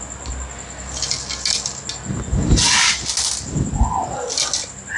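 Roasted dals and rice being poured into a steel mixer-grinder jar, the grains rattling and pattering against the steel in three short bursts, the middle one loudest.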